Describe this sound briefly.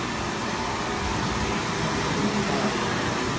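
Steady, even hiss of background room noise.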